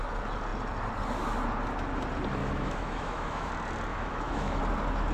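Loaded Ford Cargo 2520 truck running on the road, its diesel engine giving a steady low hum under a constant wash of road noise.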